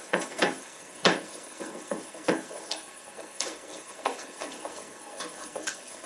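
Irregular sharp clicks, roughly two a second and growing fainter, from the hand-wound drive of a home-made gravity-powered model boat as it is wound up by hand to raise its drive weight.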